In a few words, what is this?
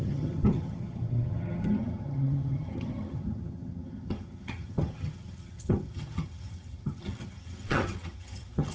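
footsteps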